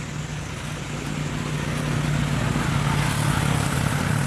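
A motor vehicle engine running with a steady low hum, growing louder from about one and a half seconds in as if drawing nearer.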